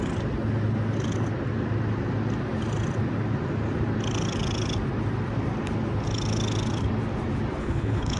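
Domestic cat purring steadily while being petted, a continuous low hum, with a faint hiss coming back about every two seconds.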